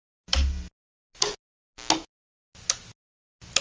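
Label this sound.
switch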